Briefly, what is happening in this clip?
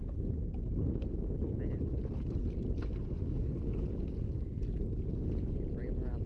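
Wind buffeting the camera microphone as a loud, steady low rumble, with scattered light knocks and clicks from the boat.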